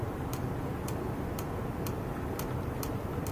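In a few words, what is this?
ticking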